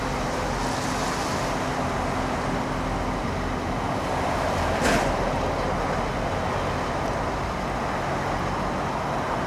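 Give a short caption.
Heavy diesel machinery of an asphalt paving job running steadily: an asphalt paver and asphalt trucks.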